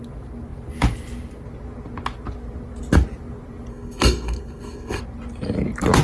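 Plastic retaining clips of an HP 15-dw0038wm laptop's bottom case snapping loose as a pry tool works along the seam: four sharp clicks about a second or two apart, with a few fainter ticks between.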